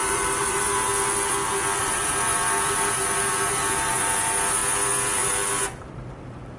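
Ultrasonic cleaner (40 kHz, 100 W) running with water in its tank: a steady high hiss with a buzzing hum, cutting off suddenly about five and a half seconds in as the cleaner stops.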